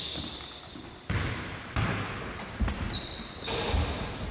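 A basketball bounces several times on a hardwood gym floor and rings in the large hall, with short high squeaks of sneakers on the wood.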